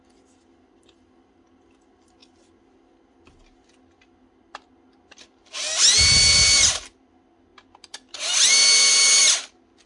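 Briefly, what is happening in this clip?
Clicks and knocks of parts being handled.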